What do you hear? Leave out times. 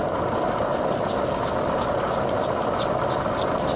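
A steady background hum, with faint small clicks scattered through it from a screwdriver undoing the tiny screws of a baitcasting fishing reel.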